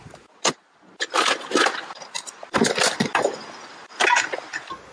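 A run of sharp knocks and clatters in short groups with quiet gaps between them: handling noise from camping gear.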